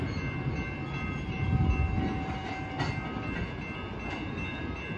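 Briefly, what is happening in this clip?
A train of tank cars rolling slowly through a road grade crossing, its wheels making a steady rumble with occasional clicks over the rail joints.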